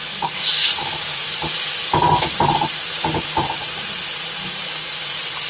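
Spatula scraping and knocking in a frying pan as shelled mussels, onion and jalapeño are stir-fried, over a faint steady sizzle on lowered heat. The scrapes come in scattered strokes, loudest about two seconds in.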